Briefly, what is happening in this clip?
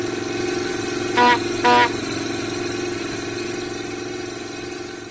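Jeep monster truck engine running steadily as it drives by.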